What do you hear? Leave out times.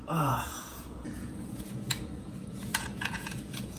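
Ice cube clattering on a tiled floor as it is knocked out from under a fridge: a string of sharp, irregular clicks and knocks.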